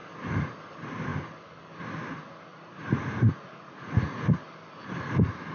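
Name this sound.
hair dryer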